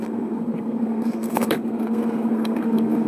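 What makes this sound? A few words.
cordless drill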